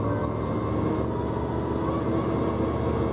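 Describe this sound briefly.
Olympia ice resurfacer's engine running steadily under way.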